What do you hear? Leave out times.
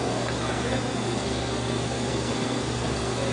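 Steady hum and whir of kitchen ventilation running in the background.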